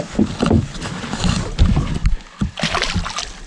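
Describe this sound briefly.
Low knocks and thumps on a fishing boat's deck and hull.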